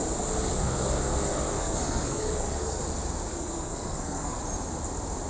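Road traffic at a city junction: a steady rumble of passing cars and trucks.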